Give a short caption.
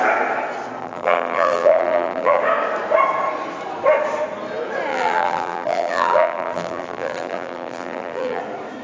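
A dog barking repeatedly in short barks while running an agility course.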